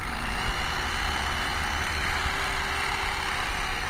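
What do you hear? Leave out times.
Electric fillet knife running steadily as it is worked along a fish fillet at the tail end, separating the skin.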